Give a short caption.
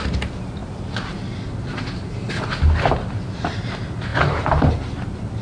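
Several short bursts of metallic clinking and rattling: loose broken pieces inside the Kohler K301 engine's cast-iron crankcase, left by a broken connecting rod, shifting about as the engine is handled.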